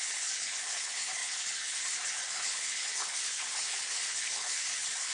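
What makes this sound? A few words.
running tap water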